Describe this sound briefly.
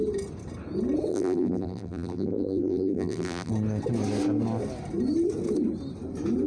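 Domestic pigeons cooing in a loft.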